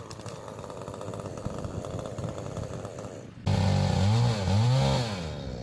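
Gas chainsaw cutting through a fallen tree trunk: after a quieter steady running sound, the saw comes in loud about three and a half seconds in, its pitch rising and falling twice as it revs through the wood, then drops back to a lower run near the end.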